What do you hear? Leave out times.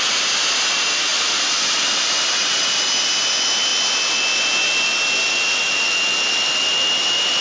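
Westinghouse J34 axial-flow turbojet engine running on a ground test stand.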